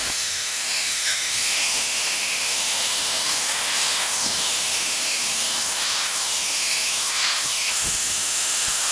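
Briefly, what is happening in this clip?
Pressure washer jet spraying stone patio slabs and steps: a steady high hiss of water striking the paving. Its tone sweeps up and down as the lance is moved across the stone.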